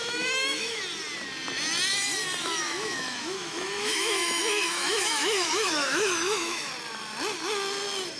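Several 1/10-scale nitro RC racing cars' small glow-fuel engines running at high revs, overlapping. Their pitch rises and falls quickly and repeatedly as they accelerate and lift off through the corners, loudest near the middle.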